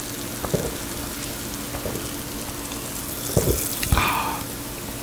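Carbonated sparkling water fizzing in a glass as it is drunk: a steady high hiss, with a few soft swallowing sounds and a louder cluster of sounds near three and a half seconds in.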